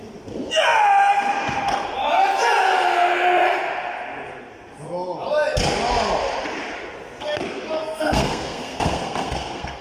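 A 210 kg barbell loaded with rubber bumper plates is dropped from overhead onto a lifting platform, landing with a heavy thump about eight seconds in and bouncing a few times. A sharper thump comes about six seconds in. Loud, drawn-out shouts of encouragement come in the first few seconds, as the lifter stands up from the clean.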